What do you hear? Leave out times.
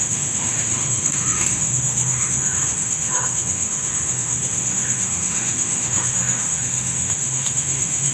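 Chorus of night insects trilling steadily at a high pitch, over a low steady hum.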